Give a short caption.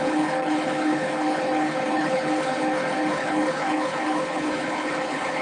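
Single-disc rotary floor machine sanding an old solid-wood parquet floor, its motor humming steadily.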